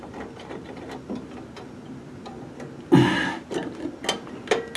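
Small metal ticks and clicks of a drum-brake shoe hold-down nail, spring and keeper being worked into place by hand. A loud rustle comes about three seconds in, followed by a few sharper metallic clinks, one ringing briefly near the end.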